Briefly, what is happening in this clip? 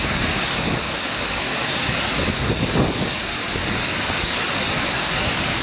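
A 70 m waterfall falling into its plunge pool: a loud, steady rush of water, heavy in hiss, with no breaks.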